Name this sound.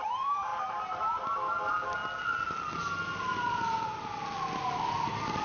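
emergency siren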